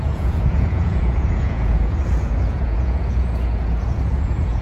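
Steady outdoor traffic noise: a low rumble with an even hiss and no distinct events.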